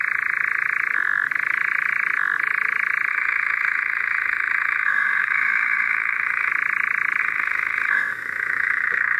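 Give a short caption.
European nightjar churring.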